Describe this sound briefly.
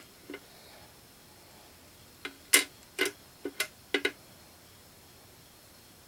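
Tiny plastic figure pieces clicking and tapping as they are set down in a clear plastic display case.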